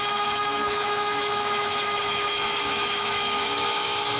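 Small Harbor Freight router on an MPCNC, spinning a dull two-flute upcut spiral bit as it mills into aluminum on a helical plunge: a loud, steady, high-pitched whine.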